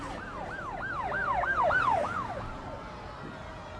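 Emergency-vehicle siren sounding in quick rising-and-falling sweeps, about three a second, loudest around the middle and fading toward the end.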